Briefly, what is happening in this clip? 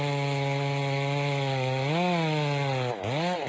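Two-stroke chainsaw at full throttle cutting into a large tree trunk, its engine pitch sagging and recovering again and again as the chain bogs in the wood.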